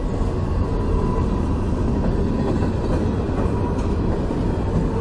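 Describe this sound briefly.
Freight cars rolling past close by: a steady, loud rumble of steel wheels on the rails.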